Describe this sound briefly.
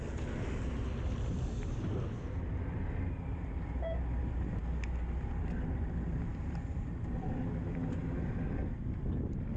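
Fishing boat's engine running steadily, with wind buffeting the microphone.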